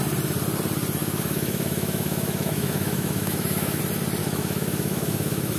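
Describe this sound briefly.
Small single-cylinder Robin engine running steadily at a constant speed, a fast even putter, driving the pepper-washing setup.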